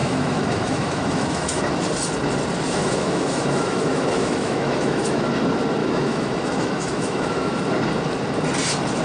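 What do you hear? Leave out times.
Inside a KiHa 54 diesel railcar under way: the diesel engine drones under power.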